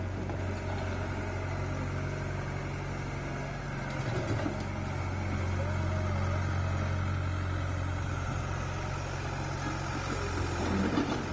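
Caterpillar hydraulic excavator's diesel engine running steadily while the machine lifts and swings a bucket of broken asphalt, with a couple of short clunks from the bucket and debris.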